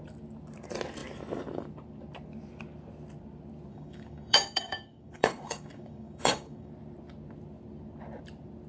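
Metal spoon clinking against a ceramic soup bowl, four sharp ringing clinks in the middle, after a second or so of chewing sounds near the start. A faint steady hum runs underneath.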